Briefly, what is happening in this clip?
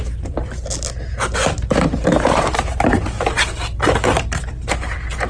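Canon G7X Mark III camera box being opened by hand: packaging torn, scraped and crinkled in irregular bursts.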